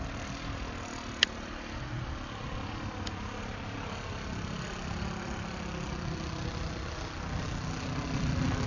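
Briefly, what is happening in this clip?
OS 95 four-stroke glow engine of a model de Havilland DH.60 Gipsy Moth biplane running steadily in flight.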